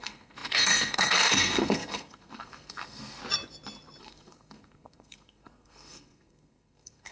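Close-up eating sounds: a loud crunching mouthful about half a second in, then soft chewing with small clicks, and a fork clinking on a plate near the end.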